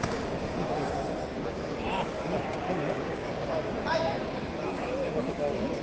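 Crowd of spectators talking among themselves: an indistinct babble of many overlapping voices at a steady level, with no single clear speaker.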